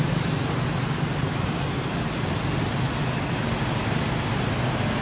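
Steady low rumble and hiss of road traffic.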